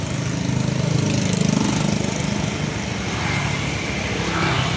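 A motor vehicle's engine running, growing louder about a second in and then easing off.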